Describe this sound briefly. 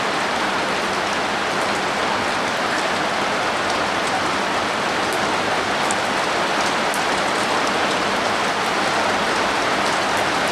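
Steady rain falling on wet pavement: an even hiss with scattered sharper ticks of individual drops.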